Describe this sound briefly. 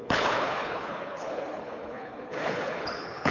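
Paddleball rally.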